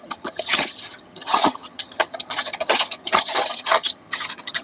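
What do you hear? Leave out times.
Clear plastic shrink wrap being torn and crinkled off a small trading-card box, a busy run of crackles, sharp clicks and rustles as the wrap and the box are handled.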